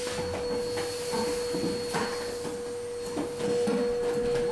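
Canister vacuum cleaner running with a steady whine as its nozzle is worked along a floor grille, knocking and clattering against the slats, with sharper knocks about two seconds in and again near four seconds.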